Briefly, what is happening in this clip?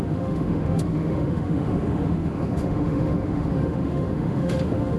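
Airbus A321 cabin noise in flight: the steady drone of the jet engines and rushing air with a constant hum.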